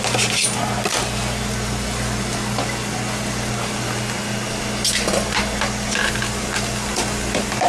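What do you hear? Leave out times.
A chef's knife cuts through a netted melon, and the knife, the melon halves and a metal melon baller knock sharply on a plastic cutting board.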